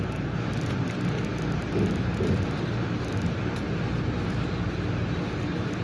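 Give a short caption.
MBTA Green Line light-rail train running through a subway tunnel, heard from inside the car: a loud, steady rumble of wheels on rail with a low hum underneath.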